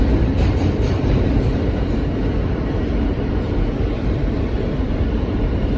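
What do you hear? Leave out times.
Inside a New York City G train subway car: the steady rumble and rattle of the car running on the rails.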